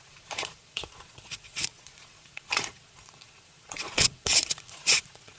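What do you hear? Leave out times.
Hands squeezing and stretching slime packed with small foam beads (floam): irregular crunchy crackles and sharp pops.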